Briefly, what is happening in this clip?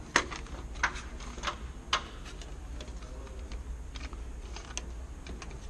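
Quick clicks, taps and rattles of hands working wire ends and a small plastic sensor with its plug.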